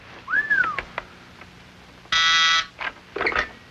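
A desk telephone gives one short, buzzing ring a little after two seconds in. Before it, about half a second in, comes a brief whistle that rises and then falls.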